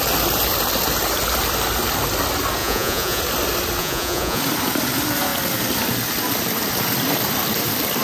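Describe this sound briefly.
Water falling steadily from a wall-mounted spillway fountain into a swimming pool, a continuous rush of splashing water.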